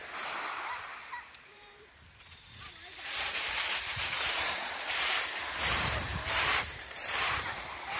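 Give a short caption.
A child in wellington boots stamping on a shingle beach and splashing in shallow sea water.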